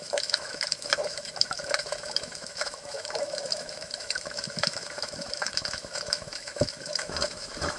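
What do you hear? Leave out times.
Underwater sound picked up by a submerged camera: a steady muffled rush of moving water with many small clicks and crackles scattered through it, over a constant hum.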